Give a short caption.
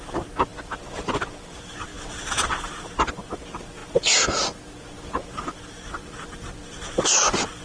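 A lifter's hard, sharp exhales while straining through a set of dumbbell presses taken to failure.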